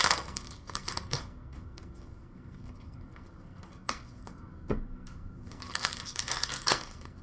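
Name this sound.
card pack wrapper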